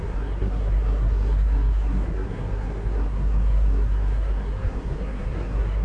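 Passenger boat's engine running steadily under way: a constant low drone with steady hum tones and an even rush of noise over it.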